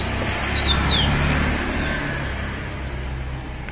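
Small birds chirping in short, quick, falling notes during the first second or so, over the low hum of a passing motor vehicle that swells about a second in and then slowly fades away.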